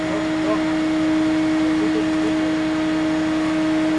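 Turntable ladder's engine and hydraulic drive running, a steady hum that holds one even pitch.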